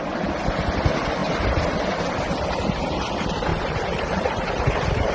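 Water rushing steadily through a narrow stone channel, with uneven low buffeting from wind on the microphone.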